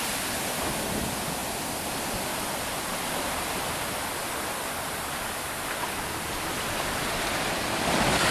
Sands lookout point under a waning crescent moon. The waves were around three feet with regular sets.